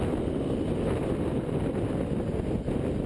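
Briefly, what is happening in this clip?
Husaberg FE 350's single-cylinder four-stroke engine running hard on a dirt track.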